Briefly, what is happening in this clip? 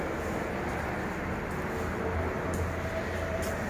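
A steady low rumbling noise with a faint humming tone in it, unchanging throughout.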